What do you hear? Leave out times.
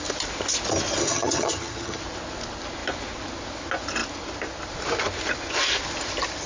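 Scattered metallic clinks, taps and knocks from a small tin-can wood-burning stove being handled, a few with a brief ring, with quiet stretches between.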